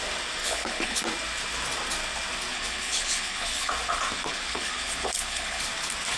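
Brittle shells of dried tamarind pods cracking as they are broken and peeled by hand: a few sharp snaps about half a second in, then a cluster of crackles from about four to nearly five and a half seconds in.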